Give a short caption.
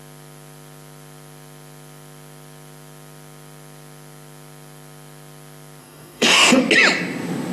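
Steady electrical hum from the microphone and sound system, several even tones held without change.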